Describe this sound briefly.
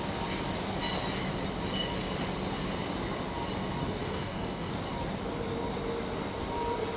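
TransPennine Express multiple unit running slowly round a curve through pointwork, its wheels squealing high-pitched over a steady rumble.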